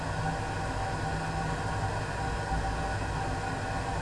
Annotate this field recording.
water flowing in the pipe feeding the radiator. two superlux cardioid mics pushed against the pipe.